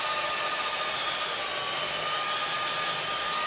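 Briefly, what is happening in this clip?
Stihl battery chainsaws, an MSA 220 C and an MSA 300 C, cutting through log rounds side by side. Their electric motors make a steady high whine that starts abruptly, with the pitch rising briefly and dropping again several times as cuts break through and the next begin.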